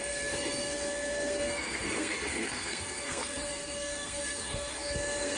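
Airmoto 12V handheld car vacuum running, a steady high whine over rushing air, as its nozzle is worked over a leather car seat picking up crumbs, with a few brief clicks along the way.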